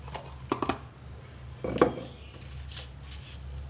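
Stone pestle knocking against a stone mortar as it is picked up among the chillies and garlic: a few separate knocks, the loudest about two seconds in.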